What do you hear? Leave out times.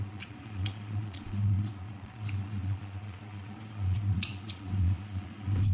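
Crisp bites and chewing of raw green mango slices, a scatter of short sharp crunches over a steady low hum.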